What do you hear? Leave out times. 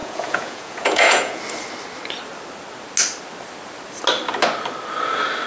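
A handful of separate sharp clicks and short knocks from handling equipment.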